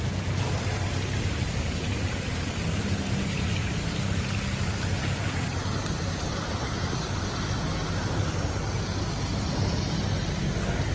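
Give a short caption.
Pool water sloshing and trickling close to the microphone, a steady wash of water noise.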